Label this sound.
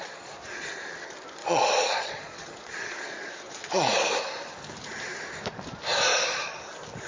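breathing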